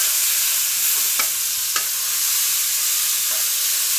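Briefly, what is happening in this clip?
Onion, minced pork, tomato and cucumber sizzling as they stir-fry in a non-stick pan.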